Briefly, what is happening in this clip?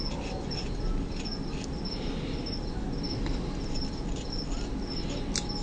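Small carving knife cutting and paring a small block of soft wood by hand, with a run of short, quiet slicing and scraping strokes. A cricket chirps steadily in the background.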